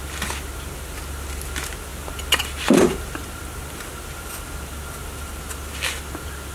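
Carving knife cutting small slivers from a basswood figure, a few faint short scrapes, with one sharp knock about three seconds in.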